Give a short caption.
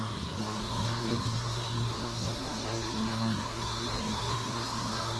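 Orbital sander running steadily as it sands body filler on a car's quarter panel: an even hum with several fixed pitches.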